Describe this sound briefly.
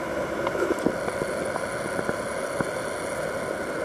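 Waterfall swollen by heavy rain, its whitewater rushing steadily over the rocks.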